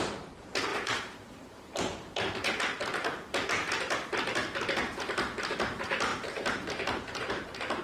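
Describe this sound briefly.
A cappella tap dance: a dancer's shoes striking the stage floor in quick rhythmic runs of taps and heavier stomps, broken by short pauses.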